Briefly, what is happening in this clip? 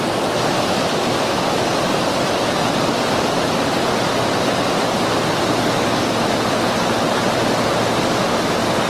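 Rushing creek water pouring over boulders and small cascades.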